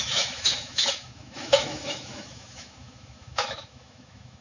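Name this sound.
spatula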